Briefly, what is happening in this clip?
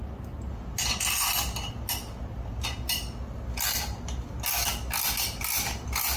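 Ratcheting combination wrench clicking as it turns the threaded rod of a spring compressor on a motorcycle rear shock absorber.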